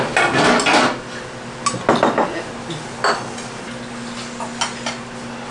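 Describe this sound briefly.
Restaurant kitchen clatter of ceramic soup bowls, a metal ladle, pot lids and spoons.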